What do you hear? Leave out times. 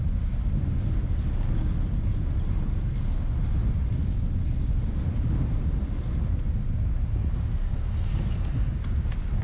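Steady low wind rumble buffeting the microphone of a camera on a moving bicycle.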